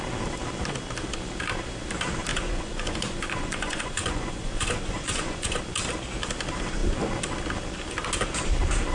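Computer keyboard keys being typed: irregular clusters of quick clicking keystrokes, with a pause late on and a short flurry again near the end.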